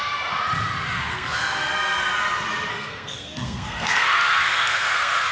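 Girls' voices shouting and cheering in a gymnasium during a volleyball rally, with a few dull thuds of the ball; the cheering swells about four seconds in as the set-winning point is scored.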